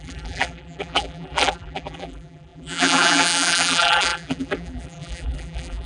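A cordless power saw cuts through PVC conduit in one steady burst of about a second and a half, starting about two and a half seconds in. A few sharp clicks from handling the tool and pipe come before it, and light knocks follow.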